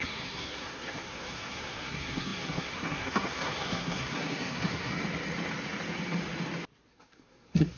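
An H0-scale model freight train running past close by, its wheels rolling over the track; the sound starts and stops abruptly. About a second after it stops, one sharp click, then a few faint ticks.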